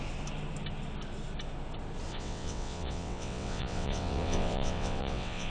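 Turn-signal indicator ticking steadily inside a car's cabin, signalling a left turn while the car waits for oncoming traffic, over the low hum of its engine. Passing traffic grows a little louder near the end.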